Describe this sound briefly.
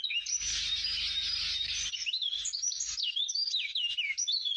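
Many birds chirping continuously in a dense chorus of quick calls.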